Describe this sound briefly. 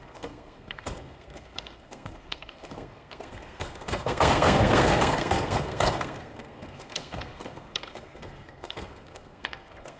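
Table-football (foosball) table being played: scattered sharp knocks and clacks of the rods, players' figures and ball.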